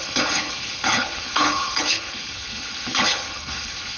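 Peach slices and butter sizzling on a hot steel flat-top griddle, while a metal spatula scrapes and clacks against the griddle about five times, tossing the peaches.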